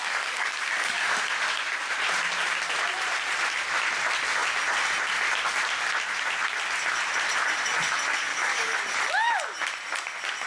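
Audience applauding steadily, with voices mixed in. Near the end comes a brief rising-and-falling call, and then the clapping thins out.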